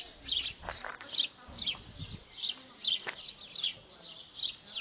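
Small birds chirping rapidly and continuously, short high falling chirps several a second, with a few sharp clicks among them.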